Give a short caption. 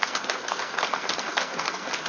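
Crowd applauding with a dense patter of hand claps.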